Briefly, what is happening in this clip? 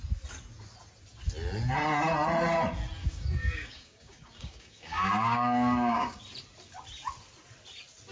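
Cattle mooing: two long moos.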